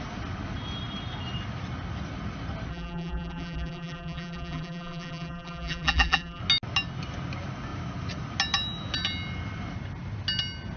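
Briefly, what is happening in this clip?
Steel spatula clinking and scraping against a flat iron griddle as an egg fries.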